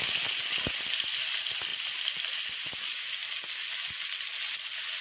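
Sliced onions frying in hot oil with crackled cumin seeds in a nonstick kadai: a steady sizzle with scattered small pops, strongest as the onions hit the oil and easing slightly after.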